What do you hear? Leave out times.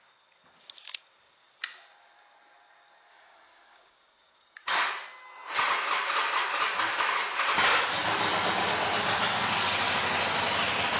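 Harley-Davidson Forty-Eight's 1200 cc air-cooled V-twin, fitted with Vance & Hines pipes, being started. A few sharp clicks and a short hum come first.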